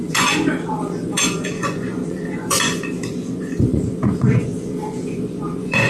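Metal fork and knife clinking and scraping against a ceramic plate while cutting a baked salmon fillet: scattered sharp clinks, the loudest about five and a half seconds in, with a few dull knocks in between, over a steady low hum.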